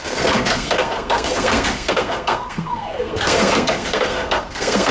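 Frozen fish cutting machine running, a busy clatter of sharp mechanical clicks and knocks as its multi-blade cutting head works on a frozen fish. A short falling whine comes about three seconds in.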